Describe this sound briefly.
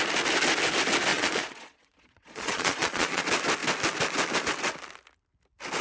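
Jug of rocks, the PSA PDC distraction: rocks rattling inside a plastic jug shaken hard.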